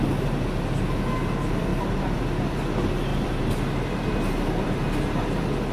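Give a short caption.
Hong Kong double-decker electric tram running along its rails, heard from on board.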